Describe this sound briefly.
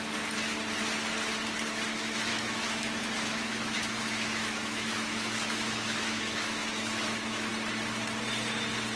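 Horizontal hydraulic baler running: steady mechanical noise from the machine and its hydraulic power unit.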